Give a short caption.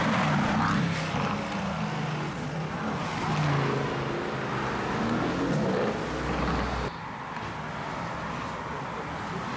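Mercedes-AMG V8 engines revving hard as the cars accelerate away, the engine note rising in pitch several times.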